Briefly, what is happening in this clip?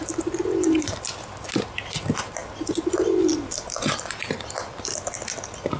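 Sulphur-crested cockatoos cracking and crunching seed in their beaks: an irregular run of sharp cracks and crunches.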